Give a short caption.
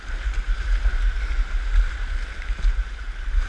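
Fast floodwater rushing around a kayak, with a deep rumble on the mic, growing louder as the boat moves downriver.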